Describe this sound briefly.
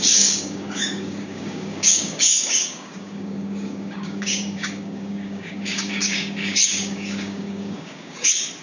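Budgerigars chattering: a steady stream of short, sharp chirps and squawks.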